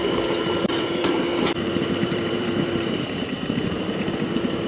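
Induction cooktop humming steadily under a wok of boiling water, the hum dropping slightly about three seconds in; a brief high beep sounds at about the same moment.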